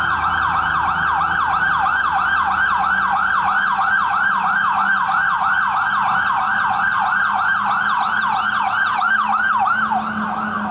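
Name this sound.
siren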